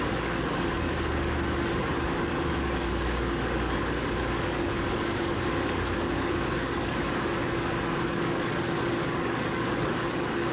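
Steady drone of RV air conditioners running on high fan, with a constant hum tone; a low rumble underneath eases off about halfway through.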